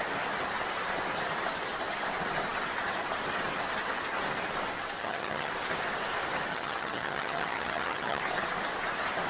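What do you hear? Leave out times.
Steady rain falling: an even hiss of many drops, with scattered sharper drop ticks.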